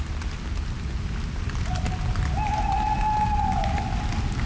Warburg Nature Reserve, Bix Oxon - Tawney Owls in the gentle Rain
I've been able to spend a wonderful lockdown daily exercise walk at this nature reserve close to my home over the last year (lucky me). Frequent visits have been accompanied by aeroplanes, other visitors, cars arriving and leaving and other Androphony. Last night it was gently raining and the Owls performed in a way that sounded more like an orchestra, got to say, being in that place for a couple of hours each day in silence has helped me big time mentally with the C19 effect of lockdown. Pluggies into a Tascam with handmade hard foam add-ons.